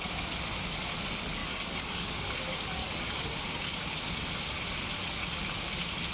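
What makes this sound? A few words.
rain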